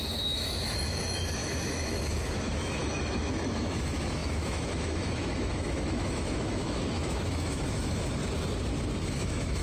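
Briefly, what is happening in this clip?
Loaded autorack freight cars rolling past close by, with the loud, steady noise of steel wheels on rail.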